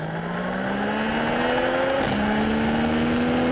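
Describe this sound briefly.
Yamaha MT-09 three-cylinder engine through a custom full exhaust system, accelerating hard through the gears, its pitch climbing and stepping at each shift.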